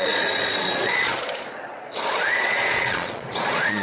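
Dyson V8 Animal cordless stick vacuum running with its mini motorized brush head on a fabric cushion. Its whine rises and falls in pitch several times, and it dulls briefly twice as the head works the cushion.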